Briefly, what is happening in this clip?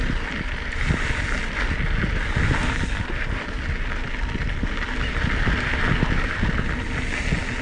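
Wind buffeting the camera microphone during a mountain bike ride on a Specialized Epic 8 Evo, with the tyres running over dry dirt trail and scattered knocks and rattles from the bike over bumps.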